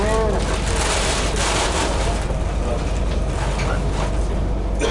Taking the train from Paris to Le Havre. The neighbours are playing cards.